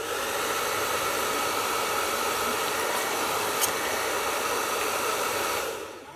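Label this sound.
hair dryer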